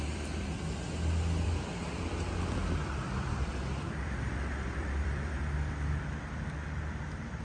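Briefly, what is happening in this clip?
Vehicle driving along a town street: a steady low engine and tyre rumble.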